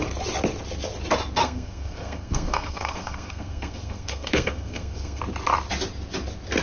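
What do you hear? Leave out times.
Cardboard drawer at the base of a cardboard air-cooler model slid out and pushed back by hand, with scraping, rustling and scattered light clicks as the pieces in its tray are handled; a steady low hum runs underneath.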